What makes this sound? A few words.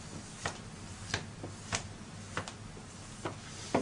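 rubbing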